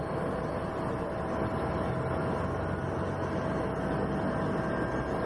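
Steady drone of a Cessna 208B Grand Caravan's Pratt & Whitney PT6A turboprop engine and propeller, heard inside the cabin, with a constant whine over the noise.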